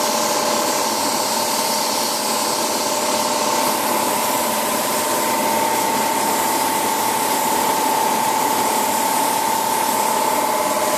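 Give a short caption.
Compressed-air paint spray gun hissing steadily as it sprays a car's body panels, with a steady whine under the hiss.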